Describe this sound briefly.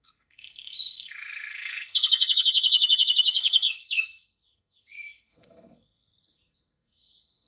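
Canary singing.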